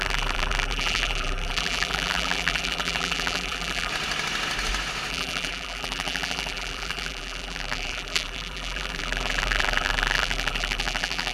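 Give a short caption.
Sodi rental go-kart engine running, its level rising and falling, with a few sharp knocks.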